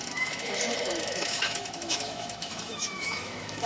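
Birds chirping in the trees over quiet street ambience, with a single sharp click about one and a half seconds in.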